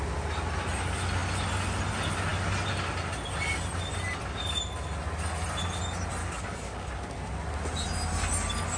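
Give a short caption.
Crawler bulldozer's diesel engine running and working, its rumble swelling and easing with load, with the clank of its steel tracks.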